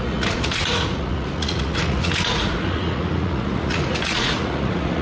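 Coins dropped one at a time into the coin slot of a Dexter commercial washer: a few sharp metallic clicks a second or two apart, over a low steady hum.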